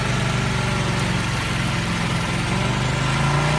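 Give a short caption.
A vehicle engine held at high revs during a burnout, its rear tyre spinning on pavement with a dense hiss of tyre noise.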